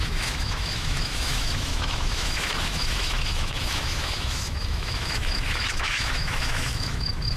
path of seasons, Piramida, Maribor, Slovenia - silence of written words
walk with two long strips of thin paper, covered with written words, crickets, flies, birds, wind through paper and grass ears
Vzhodna Slovenija, Slovenija, 8 June 2013